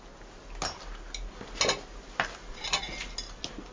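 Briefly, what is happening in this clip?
Metal skewers and forks clinking and scraping on ceramic plates as grilled meat is pulled off the skewers, with scattered sharp clicks and a few brief ringing clinks.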